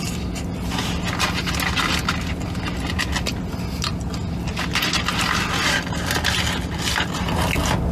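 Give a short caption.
Rustling and scraping of a cardboard fries carton as fries are pulled out of it and eaten, with chewing, over a low steady hum.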